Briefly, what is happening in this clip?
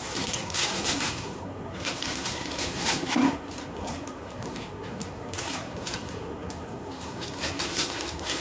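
Plastic packaging bags crinkling and rustling as vacuum-cleaner accessories are unwrapped and lifted from a cardboard box, with scattered sharp clicks and knocks of the plastic parts.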